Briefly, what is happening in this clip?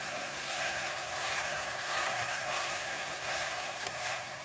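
KitchenAid stand mixer running its rotor slicer/shredder attachment, with carrots pushed against a fine shredding cone as it spins: a steady motor hum under a continuous rasping grate.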